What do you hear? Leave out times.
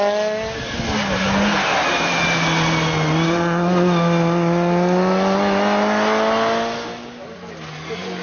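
Race car engines on a hill climb, about five cars in turn.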